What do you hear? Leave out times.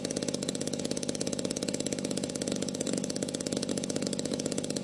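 Giant-scale RC AT-6 Texan model's gas engine starting by hand and running.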